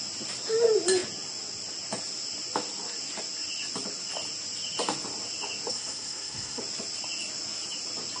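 Steady, high chirring of a night cricket and insect chorus, with occasional clinks of spoons and chopsticks against bowls and a brief vocal sound about half a second in.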